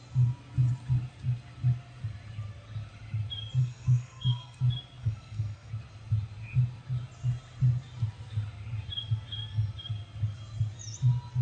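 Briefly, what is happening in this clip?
Macaque chewing mango.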